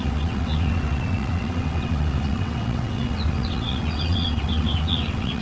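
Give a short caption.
Outdoor ambience: a steady low rumble with birds chirping over it.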